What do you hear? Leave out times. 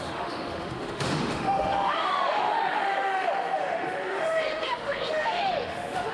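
Volleyball rally in a large gym.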